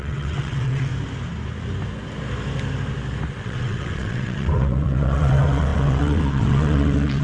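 Toyota LandCruiser 70-series four-wheel drive's engine working under load as it crawls up a rocky off-road climb. It gets louder about four and a half seconds in as more throttle is applied.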